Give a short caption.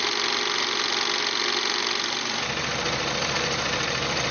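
Film projector running.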